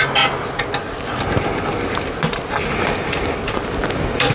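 Light clicks and rattles of a car radio's sheet-metal chassis and CD player unit being handled while a ribbon cable connector is unlatched inside, with a sharp click about halfway and a few more near the end.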